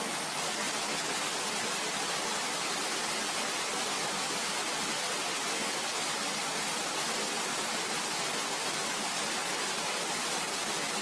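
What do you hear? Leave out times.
Waterfall: a steady, even rush of falling water that does not change.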